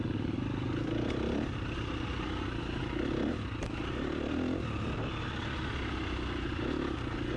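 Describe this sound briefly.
Dirt bike engine running steadily while riding, with short rises and falls in engine pitch several times as the throttle is worked.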